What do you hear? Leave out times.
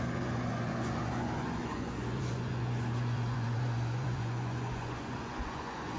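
Steady low electrical hum under an even airy hiss, the indoor room tone of a home's running appliances.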